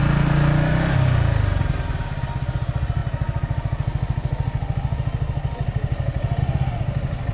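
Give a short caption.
Yamaha XSR155's single-cylinder engine running while riding, with wind rush.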